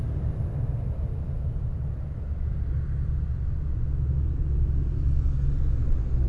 Rogerville, France - The trucks road
Walking to the Normandie bridge, we had to walk along this road. This is an enormous road intended for trucks. There's one car for twenty trucks. Recording of this 'mad road' !
21 July 2016, ~08:00